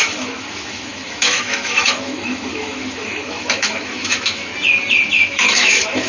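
Appams deep-frying in hot oil in a kadai, sizzling, while a wire-mesh skimmer turns them and clinks against the pan several times, loudest about five and a half seconds in.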